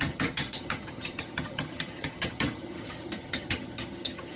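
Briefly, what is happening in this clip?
Fingers pressing and smoothing raw minced-meat filling over thin, dry yufka sheets on a wooden board.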